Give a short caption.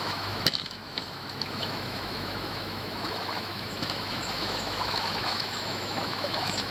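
Small waves lapping steadily at the lake's edge, with a light wash of wind.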